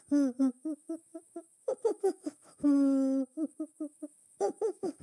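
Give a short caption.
A girl's voice sobbing and wailing in short, rapid pitched cries.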